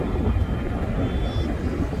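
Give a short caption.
Steady low rumble of a car driving slowly, heard from inside the car: engine and tyre drone.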